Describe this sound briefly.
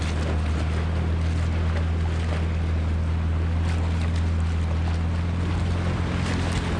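Outboard motor of a small boat running steadily, a low hum under the wash of water and wind on the microphone.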